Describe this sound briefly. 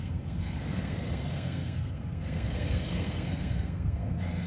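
Wind buffeting the microphone over choppy harbour water.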